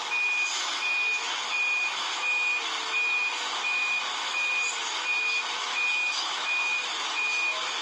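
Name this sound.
reversing alarm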